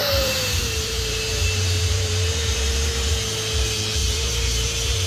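A small electric motor whines steadily, its pitch dropping a little about a second in and then holding. Under it are an irregular low rumble and rubbing noise.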